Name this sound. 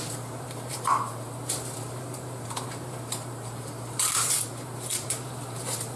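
jar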